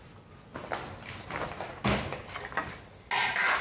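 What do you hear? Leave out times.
Small hard plastic toy pieces clattering and clinking as they are handled, taken out of a plastic pouch and set onto a plastic pegboard base, in irregular bursts with a few louder rattles.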